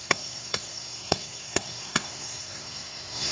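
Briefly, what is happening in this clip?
Hammer striking a steel chisel held against a concrete curb, chipping it.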